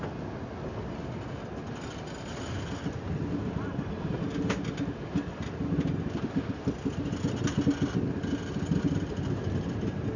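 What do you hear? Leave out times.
Indian express train pulling out of a station, heard from aboard a coach: wheels clicking over rail joints and points with a steady running rumble.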